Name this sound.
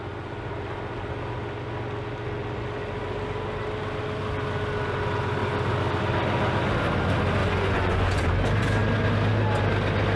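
truck engine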